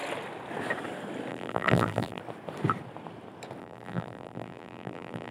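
Wind and choppy surf, with wind buffeting the microphone, and scattered short knocks and splashes, the loudest about one and a half seconds in.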